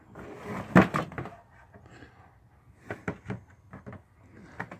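Handling noise of a toy figure being worked loose from a cardboard display board: irregular bunches of clicks, knocks and scrapes, loudest about half a second in.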